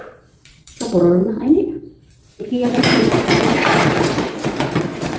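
Hands rummaging through a black plastic garbage bag of discarded kitchenware and paper: rustling with a dense clatter and clinking of dishes and glassware, busiest over the last three seconds.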